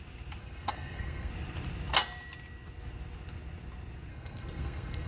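Steel bolts clinking against a water pump pulley as they are threaded in by hand: a few sharp metallic clicks, with one louder, ringing clink about two seconds in, over a low background hum.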